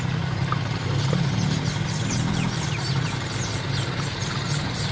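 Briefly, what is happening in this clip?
Small birds chirping in quick series of short high notes, over a steady low background hum.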